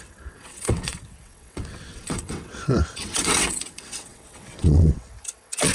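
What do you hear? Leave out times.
An RV entry door and its screen door being opened and handled.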